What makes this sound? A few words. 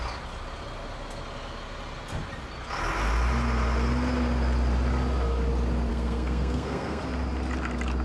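truck engine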